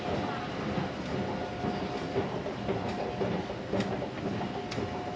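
Hong Kong MTR metro train at a station platform: a steady rumble with a faint hum over it and a few sharp clicks.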